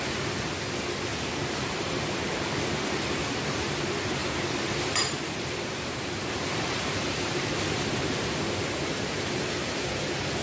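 Steady hiss with a faint low hum underneath, and a single short click about five seconds in.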